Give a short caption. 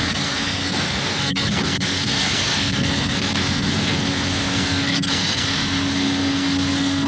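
Crane-mounted hydraulic brush cleaner working in an open gondola wagon, sweeping out coal residue: a loud, steady mechanical noise of the machine and the crane's hydraulics.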